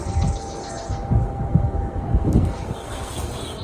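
A bird's fast high trill in the background that stops about a second in, over wind rumble on the microphone.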